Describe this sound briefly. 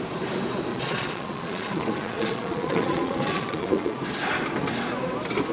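Raymond narrow-aisle reach truck being driven: its battery-electric drive whines, the pitch rising and falling, over a steady run of clicks and rattles.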